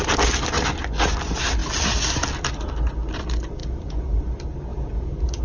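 Plastic film over a diamond painting canvas rustling and crinkling as the canvas is handled, followed from about two and a half seconds in by a few light, scattered clicks.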